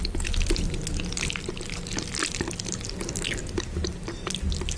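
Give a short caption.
Close-up wet chewing and mouth sounds from eating creamy spaghetti carbonara: a steady stream of short, sticky, moist clicks and smacks.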